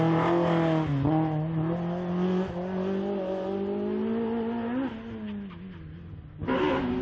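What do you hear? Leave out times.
Race car engine working hard through the slalom gates. The revs climb and fall again and again as it accelerates, brakes and shifts gear.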